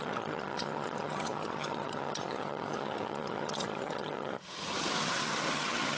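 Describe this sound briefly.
Ocean surf breaking and washing up a sandy beach.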